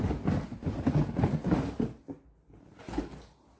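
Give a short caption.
Cardboard toy box being handled and its lid pulled open.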